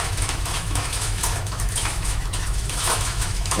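A plastic wrapper crinkling and crackling in quick, irregular bursts as it is pulled off a new printer ribbon cartridge by hand, over a low steady hum.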